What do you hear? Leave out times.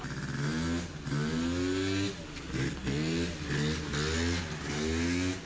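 A 50cc scooter engine revved hard and let drop over and over.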